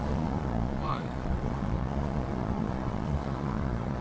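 Steady road and engine noise heard inside a moving car's cabin, with a brief murmur of voice about a second in.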